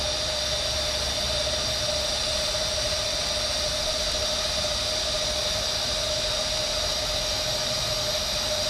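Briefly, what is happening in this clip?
TIG welding arc on 4130 chromoly tubing: a steady hiss with a constant whine underneath as the bead is run.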